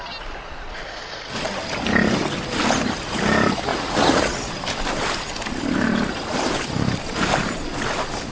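American bison calling in a series of low grunts, five or six of them, starting about a second in.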